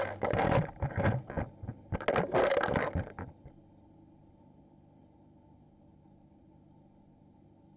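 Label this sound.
scraping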